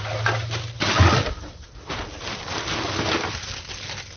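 A shovel scraping up debris and tipping it into a plastic trash bag, with the bag rustling. A loud scrape comes about a second in.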